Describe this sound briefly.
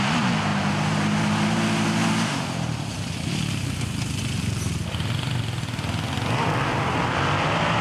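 Several sport quad engines revving and accelerating hard as they drag race up a sand hill, the pitch climbing again and again through the gears.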